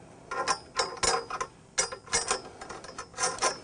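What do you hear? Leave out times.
Intermittent metal clinks, knocks and rattles as a portable stump grinder's steel leg and its fittings are handled, fitted and adjusted.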